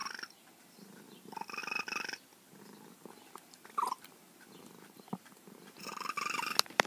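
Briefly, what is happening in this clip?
Elderly cat purring while being petted.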